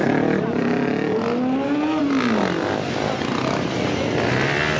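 Motorcycle engines running and revving, their pitch rising and falling, with one clear rise and fall about one and a half to two and a half seconds in.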